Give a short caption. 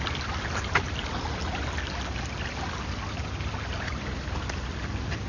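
A small woodland creek trickling faintly.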